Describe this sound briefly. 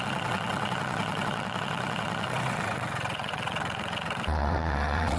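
Excavator engine sound running steadily at idle.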